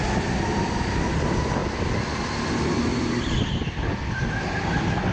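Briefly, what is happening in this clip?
Go-karts racing, heard from on board: the kart's motor runs loud and steady, its pitch rising and falling again and again as it speeds up on the straights and slows for the corners, over the noise of the other karts around it.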